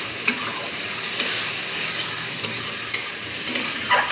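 Potato and onion masala sizzling in a steel kadhai while a flat spatula stirs it, the spatula scraping and clicking against the pan several times over a steady frying hiss.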